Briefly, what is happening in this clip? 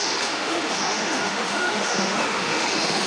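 Outdoor woodland ambience.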